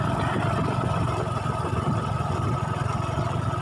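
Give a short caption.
Motorcycle engine running at a steady cruise, heard from on the bike.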